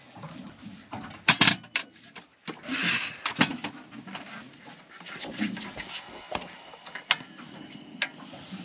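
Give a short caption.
Snapper fillets frying in butter in a pan.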